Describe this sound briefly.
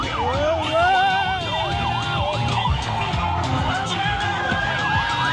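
Several police sirens of a convoy sounding at once, their pitches sweeping quickly up and down and overlapping, over the low run of engines.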